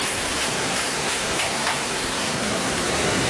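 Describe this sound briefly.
Steady rushing noise.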